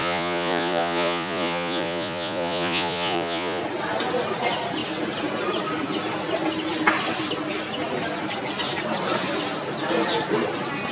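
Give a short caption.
Chicks and sparrows chirping: many short, high chirps throughout.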